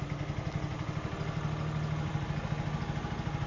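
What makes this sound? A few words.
motorcycle engine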